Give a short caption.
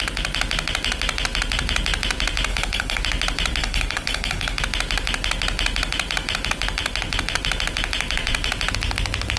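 Fast, continuous typing on a Tester68 mechanical keyboard fitted with lubed linear switches: a dense stream of keystroke clacks.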